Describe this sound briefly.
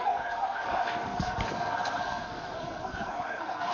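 Police siren.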